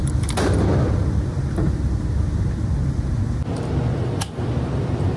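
Steady low rumble under sharp clicks and knocks of cartridges and a Galil ACE rifle magazine being handled. The loudest knock, about half a second in, rings on briefly.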